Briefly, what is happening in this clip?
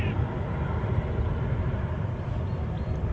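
Propeller or jet airplane passing overhead, its engine drone slowly fading, with wind buffeting the microphone.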